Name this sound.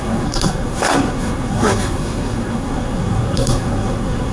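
computer mouse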